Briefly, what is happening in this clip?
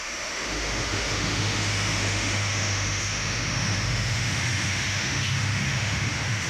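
Road traffic on wet asphalt: cars and motorcycles passing, tyres hissing on the wet road over their engines.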